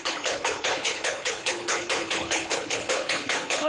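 A wire whisk beating eggs hard in a stainless steel bowl, the wires clicking against the metal in a quick, steady rhythm of about six or seven strokes a second. The eggs are being beaten to work air into them so the crust rises.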